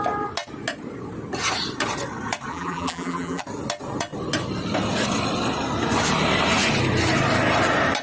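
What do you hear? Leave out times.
Metal spatula scraping and chopping chaat on a large flat iron tawa griddle.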